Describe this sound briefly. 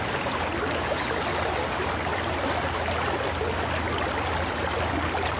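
Steady rushing of a shallow river running over rocky riffles, a continuous even wash of water noise.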